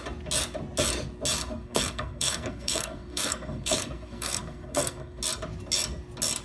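Ratchet wrench clicking in even strokes, about two a second, as a brake caliper bolt is backed out.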